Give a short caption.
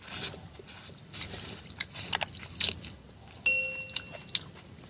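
Close-up crunching and crackling of grilled shrimp being peeled and bitten, in irregular sharp clicks.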